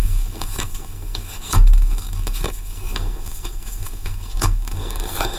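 Tarot cards being handled and shuffled: irregular light clicks and snaps of the cards, with a few soft thumps as they are tapped against the table, over a steady low hum.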